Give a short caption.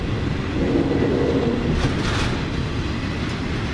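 Freight cars of an intermodal train carrying truck trailers rolling steadily past at close range: a continuous steel-wheel rumble with irregular clicks and clacks as the wheels pass over the rail joints.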